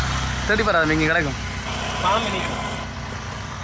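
A low, steady engine hum, as from a nearby motor vehicle, that fades away after about two seconds, with a man's voice speaking briefly over it.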